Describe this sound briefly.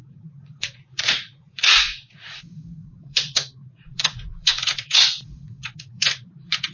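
Small magnetic balls clicking sharply as they snap together, in irregular single clicks and short rattling runs as strings of balls are pressed onto a magnetic-ball model, over a faint low hum.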